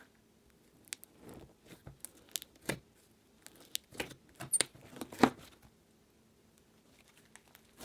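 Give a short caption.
Rainbow slime squished and kneaded by hand, with irregular crackling, clicking and squelching.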